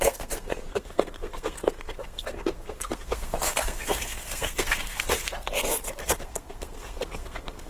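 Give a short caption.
A person chewing a mouthful of spicy noodles and rice close to the microphone, a dense run of small mouth clicks and smacks.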